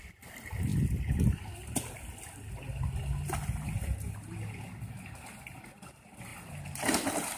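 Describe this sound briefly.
Water splashing and sloshing in a swimming pool.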